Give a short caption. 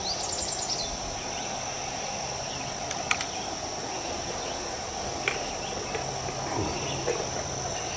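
Steady drone of insects in two unbroken high pitches, with a few short bird chirps.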